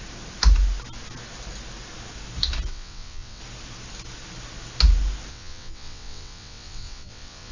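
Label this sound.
computer mouse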